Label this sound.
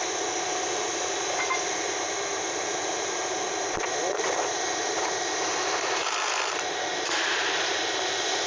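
power drill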